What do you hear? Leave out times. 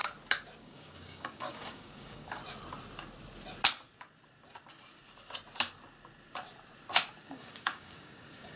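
Rusty cast-iron carriage and slides of an old micro lathe being pushed and shifted along its bed by hand: a string of metal clicks and knocks, with a stretch of metal scraping.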